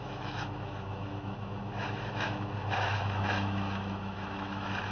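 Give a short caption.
A steady motor hum runs throughout.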